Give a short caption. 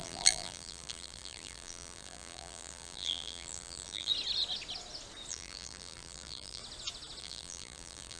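Birds chirping and calling in woodland over a steady outdoor hiss.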